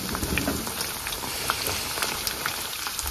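Breaded finger fish frying in hot oil in a pan: a steady sizzle dotted with many small crackling pops, as the pieces are turned to fry their second side.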